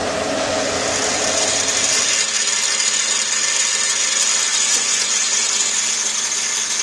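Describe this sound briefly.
Metal-cutting band saw running and cutting through a thin welded metal plate.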